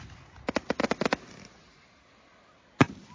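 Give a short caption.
Fireworks barrage.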